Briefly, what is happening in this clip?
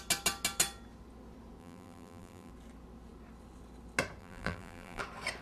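A metal kitchen knife clinking against a glass of hot water as it is dipped in and lifted out.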